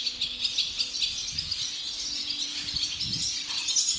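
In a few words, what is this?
swallow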